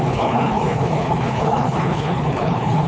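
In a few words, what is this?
train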